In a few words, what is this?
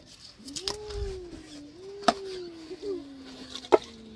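livestock animal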